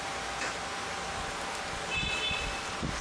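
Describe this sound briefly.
Folded paper origami units being handled and pushed into place: a few faint light ticks and soft low bumps over a steady background hiss.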